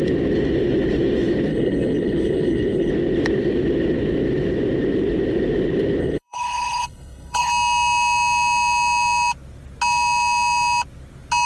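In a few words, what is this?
emergency alert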